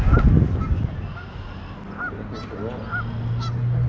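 Geese honking in short calls several times across the water, with small birds chirping high above. A brief low rumble, like wind on the microphone, comes about half a second in.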